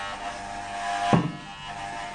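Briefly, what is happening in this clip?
Electric hair clippers buzzing steadily as they cut hair.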